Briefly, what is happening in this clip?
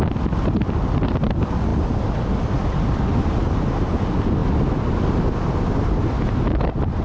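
Wind buffeting the microphone over the steady low rumble of a vehicle driving on a gravel road.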